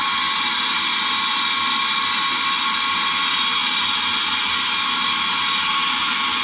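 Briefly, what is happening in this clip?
Handheld gas blowtorch burning with a steady hiss and a faint whistle while it heats soldered copper pipe joints on a thermostatic mixing valve.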